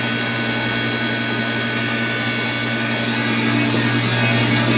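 Electric water pump motor running with a steady mains hum and whir, on its newly installed bearings. The hum grows a little louder near the end.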